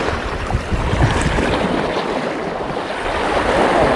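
Small waves washing and breaking against a rocky shore, with wind rumbling on the microphone.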